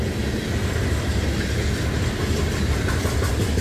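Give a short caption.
Long freight train's cars rolling past close by: a loud, steady rumble of steel wheels on rail, with clickety-clack from the wheels over the track.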